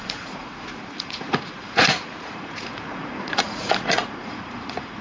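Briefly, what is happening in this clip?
Scattered light clicks and knocks of motorcycle fly-screen mounting parts being handled and fitted on a wooden table: the stainless-steel tubular bracket and black plastic clamp pieces tapping against the smoked screen and the table top.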